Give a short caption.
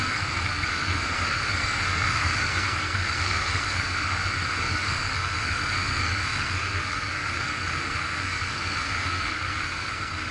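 Motorcycle cruising steadily on a wet road: a low engine drone mixed with wind rush and the hiss of tyres on wet asphalt.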